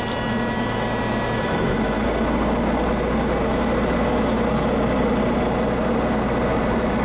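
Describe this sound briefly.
Diamond DA40 single-engine propeller plane's engine running steadily at low power while taxiing, heard from inside the cockpit.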